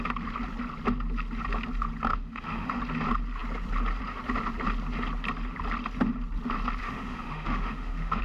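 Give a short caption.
Laser sailing dinghy slicing through choppy water at speed in a strong wind: a steady loud rush of water along the hull, with spray splashing over the bow and wind buffeting the microphone.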